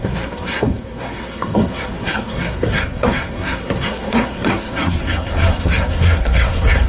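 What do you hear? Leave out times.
A spoon stirring and scraping a thick powdered-sugar glaze against the sides of a ceramic bowl, in quick, irregular strokes with occasional clinks.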